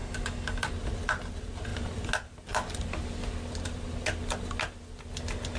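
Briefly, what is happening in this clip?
Light, irregular clicks and taps of a small Phillips screwdriver working the screws of the metal L-shaped bracket in the battery bay of a white MacBook A1181, over a faint steady hum.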